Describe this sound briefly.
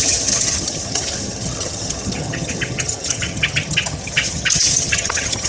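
Pruning a Japanese maple: scattered sharp snaps and cracks as branches are cut.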